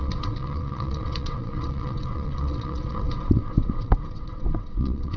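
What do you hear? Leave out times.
Underwater sound picked up by a submerged camera: irregular low thuds and rumble of water moving against the camera housing, with a faint steady hum.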